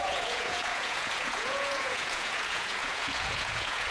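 Large audience applauding steadily, with a couple of voices cheering over the clapping at the start and again after about a second and a half.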